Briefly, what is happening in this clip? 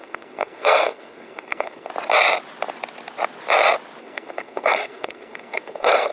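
Embroidery needle and thread being drawn through fabric stretched taut in an embroidery hoop.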